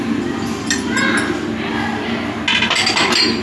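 Metal spoon clinking against a bowl while spice powder is tipped in: a single tap about half a second in, then a quick run of clinks about two and a half seconds in.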